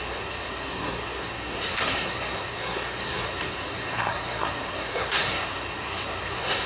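Horse trotting loose on a dirt paddock, its hoofbeats soft under a steady low hum. Three loud, sharp cracks stand out, about three seconds apart.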